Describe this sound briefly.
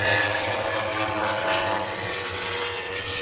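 MotoGP racing motorcycles passing at speed, their high-revving engine notes rising and falling in pitch through the gears.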